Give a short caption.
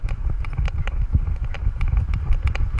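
Harness-mounted GoPro jostling on a trotting miniature schnauzer.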